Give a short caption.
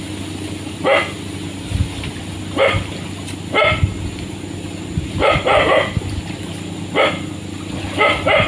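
A dog barking repeatedly.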